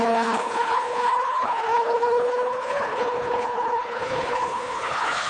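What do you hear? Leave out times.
2013 Formula 1 cars' 2.4-litre V8 engines screaming at high revs as they pass along the track.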